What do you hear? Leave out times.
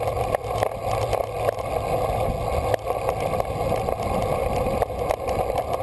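Steady wind rushing over a bike-mounted camera's microphone, mixed with the rumble of a road bike's tyres on a rough, gravelly road and small rattling clicks.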